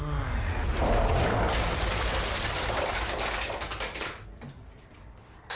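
A load of eggs pouring down and smashing onto the kitchen floor: a loud crashing rush that lasts about four seconds and then dies away, with a short shout at the start and a sharp knock near the end.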